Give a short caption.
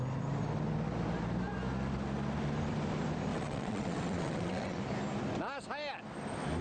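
Corvette V8 engines running at low speed as a line of cars passes one after another.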